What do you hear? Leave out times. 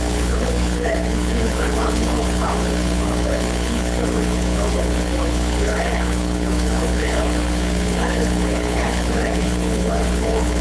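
Steady electrical mains hum with a stack of overtones, with faint, scattered wavering sounds above it.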